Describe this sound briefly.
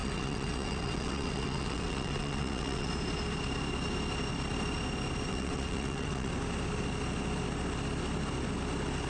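A heavy engine running steadily at constant speed, with a steady high-pitched whine over its low rumble.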